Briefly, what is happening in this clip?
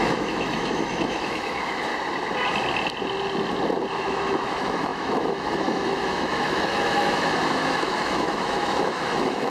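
Jeepney's diesel engine running and steady road noise, heard from inside the moving jeepney.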